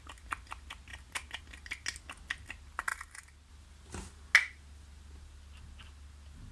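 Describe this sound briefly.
Light clicks, taps and scrapes of a thin metal rod working in a small cup of plastic sanding dust and superglue and poking into the screw holes of a plastic RC chassis part, packing the holes to fill them.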